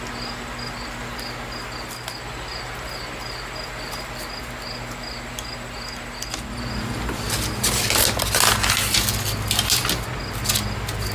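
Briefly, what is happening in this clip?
Glass being handled on a workbench while a stained-glass panel is worked on.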